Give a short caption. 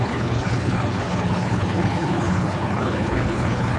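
Steady outdoor city noise heard high up from a tower balcony.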